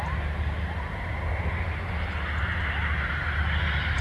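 Distant jet airliner engine noise across an airfield: a steady low rumble, with a broad hiss building from about halfway through as the aircraft on the runway comes nearer. Faint short rising chirps repeat a few times a second over it.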